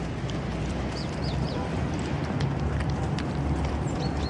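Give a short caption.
A cat chewing and lapping wet food, a scatter of small wet clicks and smacks, over a steady outdoor hum.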